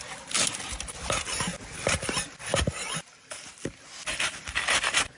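Aluminium foil crinkling as a foil packet of cooked steak is unwrapped by hand, in short rustling bursts about a second apart with a few small knocks of handling.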